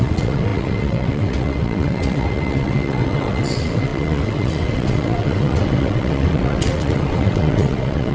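Indian Railways express passenger coaches rolling past a platform: a loud, steady rumble of wheels on rail, with a faint thin squeal held through most of the passing and a few sharp clicks.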